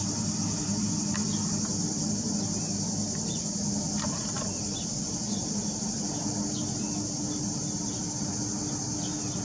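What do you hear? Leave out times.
A steady, high, shrill drone of cicadas over the low, steady hum of the arriving cruise ship's engines, with a few short bird chirps scattered through.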